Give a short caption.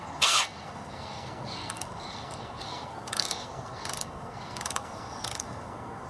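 Clicks and ratcheting of a Milwaukee cordless drill's keyless chuck being opened and tightened by hand to fit a long auger bit, in irregular sharp clicks.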